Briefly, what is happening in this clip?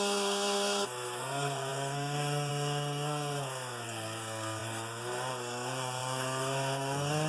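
Husqvarna 120 Mark II two-stroke chainsaw cutting through firewood logs, its engine pitch sagging and recovering under load, with a few drops to low revs and back up. The saw is running on old gasoline left in the tank, which the owner blames for its crazy low performance.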